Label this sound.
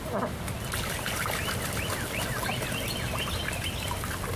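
pond ambience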